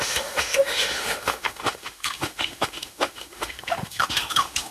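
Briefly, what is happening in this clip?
Close-miked eating of spicy kimchi stew and rice: wet chewing, smacking and slurping of soft dough flakes and stew.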